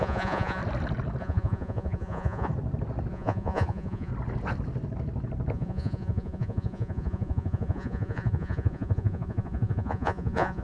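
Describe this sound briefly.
Steady low engine drone of constant pitch, with a few sharp plastic clicks and knocks as lures are handled from tackle boxes.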